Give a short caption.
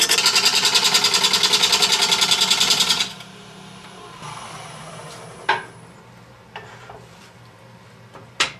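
Turning gouge cutting a spinning sycamore blank on a wood lathe, giving a fast, even rattle.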